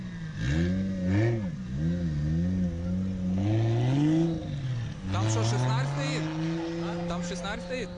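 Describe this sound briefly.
Drift cars' engines revving hard on and off the throttle, the pitch climbing and dropping again and again, with tyres squealing as they slide through the corner.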